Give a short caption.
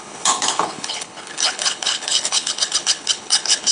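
Wooden chopsticks stirring and tapping against a stainless steel pot of melting butter and chopped onion, in quick runs of light clicks.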